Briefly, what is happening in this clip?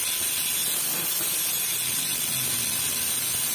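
Handheld electric angle grinder with an abrasive disc grinding a steel knife blade: a loud, steady grinding hiss over the motor's running.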